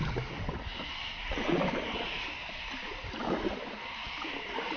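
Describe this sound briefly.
Kayak on a river: paddle strokes and water splashing around the hull, irregular and ongoing.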